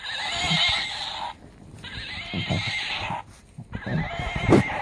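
A plush toy horse's built-in sound box plays a recorded horse whinny three times in a row when squeezed. The whinnies come out thin through the toy's small speaker.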